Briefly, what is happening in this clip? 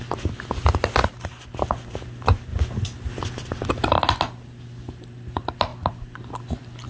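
A dog gnawing a raw marrow bone close to the microphone: irregular crunches, clicks and wet chewing.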